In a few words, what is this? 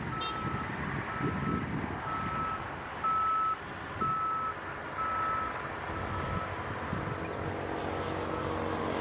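backup alarm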